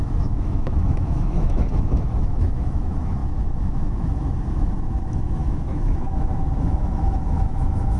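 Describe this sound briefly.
Road and engine noise inside a Ford passenger van's cabin on the move: a steady, loud low rumble.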